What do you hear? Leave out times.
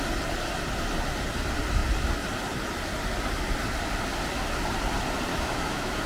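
Baltic Sea surf washing steadily onto the beach, with wind buffeting the microphone.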